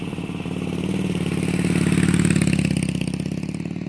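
Harley-Davidson V-twin motorcycle engine running with a rapid, even pulse, growing a little louder toward the middle and easing back near the end.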